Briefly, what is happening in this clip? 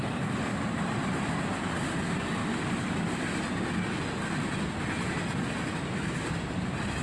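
Tank cars and covered hoppers of a Norfolk Southern mixed freight train rolling past: a steady, loud rumble of steel wheels on rail, with irregular clicking clatter from the wheels.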